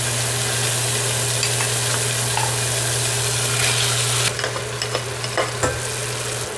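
Water boiling in a stainless steel pot, a steady bubbling hiss with a low hum under it. About four and a half seconds in it turns quieter and a few light knocks sound against the pot as minced beef is added.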